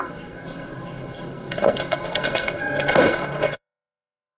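Birds' wings flapping briefly: two sharp flaps, the louder one about three seconds in, with light scuffling between them. The sound then cuts off to dead silence.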